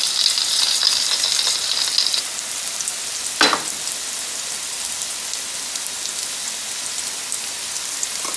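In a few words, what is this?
frying food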